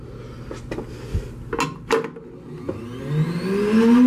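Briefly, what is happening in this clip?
Waring WDM120TX drink mixer with a stainless steel mixing cup. The cup clinks against the metal as it is fitted.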